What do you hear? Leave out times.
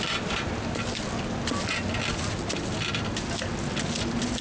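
Large kitchen knife cutting wedges from a peeled apple held in the hand: a string of short, sharp, crisp cuts and clicks, with the wedges dropping onto a steel scoop. Steady street traffic hum underneath.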